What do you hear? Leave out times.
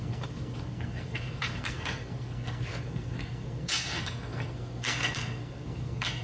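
Scattered light metallic clicks and taps of tools and steel parts being handled in a workshop.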